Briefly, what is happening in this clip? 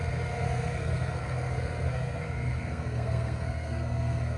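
John Deere 8335RT rubber-track tractor's six-cylinder diesel running steadily under load as it pulls a tillage implement through the soil.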